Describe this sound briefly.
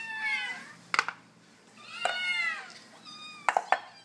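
Several 81-day-old Bengal kittens meowing over one another, each call falling in pitch.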